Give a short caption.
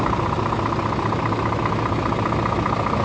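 Scania R450 truck's 13-litre inline-six diesel idling steadily.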